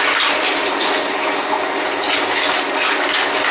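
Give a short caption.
Cardboard chicken nugget boxes being handled and people eating: irregular rustles, taps and clicks as nuggets are pulled out of the boxes.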